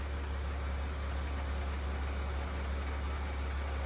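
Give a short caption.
Crane truck's engine running steadily at a constant speed.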